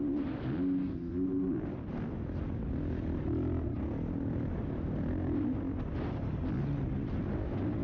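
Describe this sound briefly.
Motocross bike engine heard up close from an onboard camera, revving hard and dropping off again and again as the rider works the throttle through corners and ruts.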